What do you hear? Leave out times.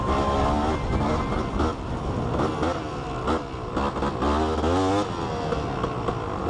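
Motorcycle engine running under way, its pitch rising and falling several times as the rider accelerates and changes gear.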